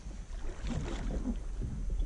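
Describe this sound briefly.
Wind buffeting the microphone on a small boat, with water sloshing and a few sharp knocks.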